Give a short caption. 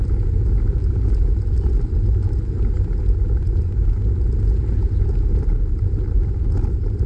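Wind noise on the microphone of a camera carried on a moving bicycle: a steady, unbroken low rumble.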